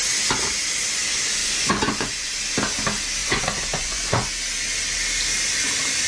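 Raw chicken and a glass baking dish being handled: several short knocks and clatters of the dish and bowl over a steady background hiss.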